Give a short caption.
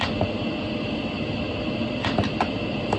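Push buttons on a Daikin wired remote controller clicking as they are pressed.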